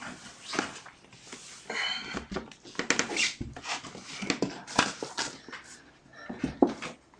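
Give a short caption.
Kittens with cerebellar hypoplasia moving about on floor mats and toys: scattered rustles and light taps.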